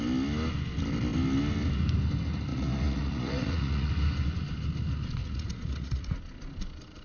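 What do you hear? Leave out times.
2014 KTM 250 XC-W two-stroke dirt bike engine under short, repeated bursts of throttle.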